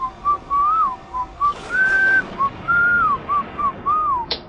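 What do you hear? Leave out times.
A person whistling a slow, eerie tune: a run of short notes that rise and fall.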